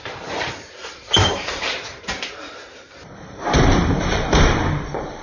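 Boxing gloves thudding as punches land in sparring, mixed with footwork on a wooden floor. A sharp hit comes about a second in, then two heavier thuds a little under a second apart past the middle.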